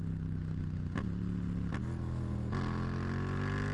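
Yamaha FZ-07 (MT-07) 689 cc parallel-twin engine accelerating up through the gears, its pitch rising and dropping at quick upshifts about one, two and three seconds in, then climbing again.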